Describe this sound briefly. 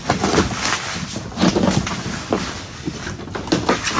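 Packaging being handled: a plastic bag and bubble wrap rustling and cardboard boxes shifting, with a few light knocks and clicks scattered through.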